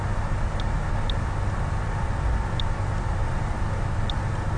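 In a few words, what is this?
mouse click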